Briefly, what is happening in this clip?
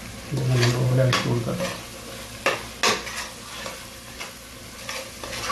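A metal ladle stirring frying onion-tomato masala in a large stainless steel pot, with sharp scrapes and knocks against the pot's sides over a steady sizzle.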